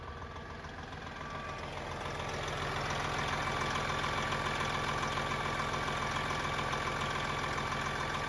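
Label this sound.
truck engine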